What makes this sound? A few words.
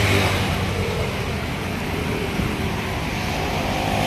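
road traffic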